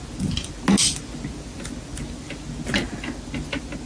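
A few small clicks and taps from painting tools being handled at a desk, the sharpest about a second in, with fainter ticks near the end; otherwise near silence.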